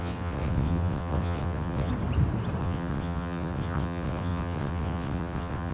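A bird chirping over and over, short high chirps about one and a half a second, over a low steady background rumble.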